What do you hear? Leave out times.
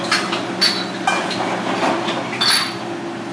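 Kitchen knife knocking and clicking on a plastic cutting board as it cuts raw abalone, in short irregular strokes. A steady low hum runs underneath.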